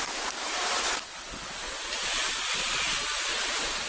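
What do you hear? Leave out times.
Gusting wind hissing over the microphone and through the trees, swelling and fading.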